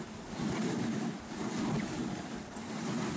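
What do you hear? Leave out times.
Steady rushing, rumbling noise of a dog sled on the move over snow: wind buffeting the microphone, together with the runners sliding and scraping over snow.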